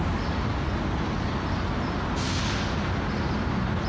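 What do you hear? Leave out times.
Outdoor city ambience.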